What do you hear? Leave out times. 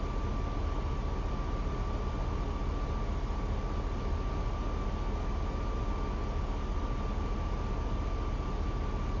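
Truck engine idling steadily, with a thin steady whine held above the engine note.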